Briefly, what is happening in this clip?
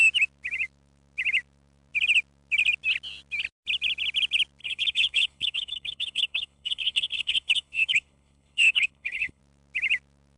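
Small songbird chirping and trilling in quick bursts, some notes sliding down in pitch, over a faint steady low hum.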